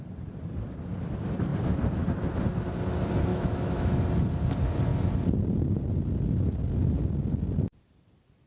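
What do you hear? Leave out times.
Heavy wind rumble on the microphone from a motorboat running across open river water.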